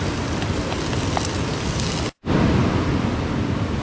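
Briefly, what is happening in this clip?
Steady rushing of a mountain stream, with a few faint clicks on top.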